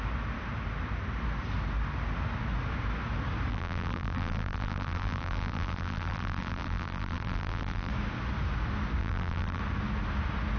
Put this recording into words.
The northend of Bindermichl park where the autobahn emerges from the tunnel below. For your eyes is a beautiful linear park planted with native and exotic trees, bushes and flowers. For your ears only traffic. This was recorded beside a row of metal pillars overgrown with vines bearing very large green beans.